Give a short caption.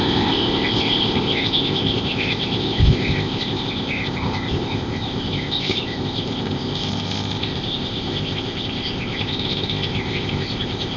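Outdoor riverside ambience: repeated high, rapid chirping trills from small wild animals over a steady low hiss.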